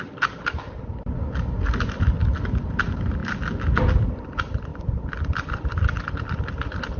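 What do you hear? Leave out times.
3x3x3 Rubik's cube's plastic layers clicking and clacking as they are turned rapidly by hand in finger-trick runs of PLL algorithms. The clicking is fast and nearly continuous, with a few brief pauses between runs.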